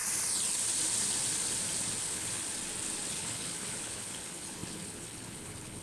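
Potato fries going into hot oil in a steel wok: a sudden loud sizzle that peaks about half a second in and slowly dies down as the oil keeps bubbling.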